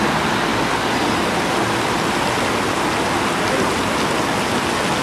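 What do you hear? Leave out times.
Steady, even hiss of wind blowing outdoors.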